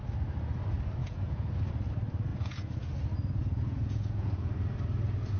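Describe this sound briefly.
Steady low rumble of street traffic, with a few sharp clicks and crackles scattered through it from gloved hands handling a crusty baguette and pork filling.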